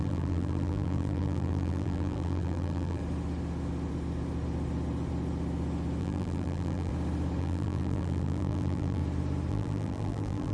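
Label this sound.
car engine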